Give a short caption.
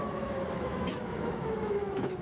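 Berlin U-Bahn GI/1E train braking to a stop, heard from the driver's cab: its drive whine falls steadily in pitch as the train slows.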